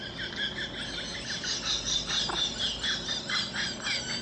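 High-pitched chirping: a fast run of short repeated notes, about four a second, growing louder about a second in.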